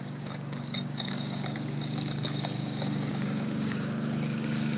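Child's bike with training wheels rolling over a concrete sidewalk: a steady low rumble from the wheels with irregular clicks and rattles.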